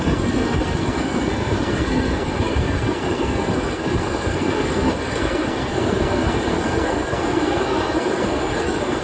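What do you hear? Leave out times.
Punjab Mail express coach running at speed, heard from its open door: a steady rumble of wheels on rail.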